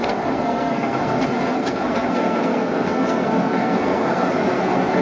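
Algoma Central diesel locomotives moving along the track: a steady run of engine and rolling-wheel noise with a few faint clicks from the wheels over the rails.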